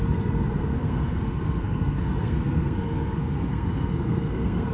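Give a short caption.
Cabin noise inside a Boeing 737 on final approach.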